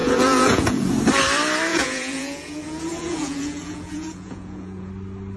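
Supercar engine revving hard at speed, with three sharp cracks in the first two seconds, then settling into a steady drone.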